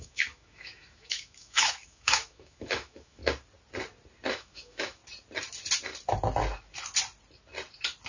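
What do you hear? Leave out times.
Close-miked eating: crisp crunching bites and chewing, including raw cucumber, with many short wet mouth clicks and snaps.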